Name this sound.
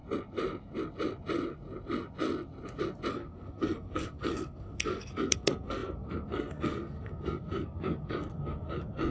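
coffee grinder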